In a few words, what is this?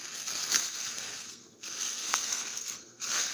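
plastic bag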